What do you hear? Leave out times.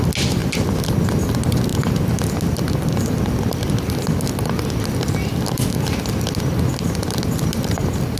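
Wood campfire burning, with irregular sharp pops and crackles over a steady low rumble.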